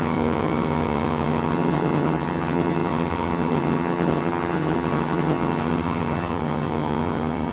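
Kawasaki Ninja motorcycle running at highway speed: steady wind rush over the microphone mixed with the engine. It grows gradually quieter over the last few seconds.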